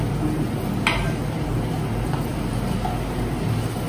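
Chopped capsicum sizzling in oil in a steel frying pan as it is stirred with a spatula, with one sharp clink of the spatula on the pan about a second in and a couple of light taps later.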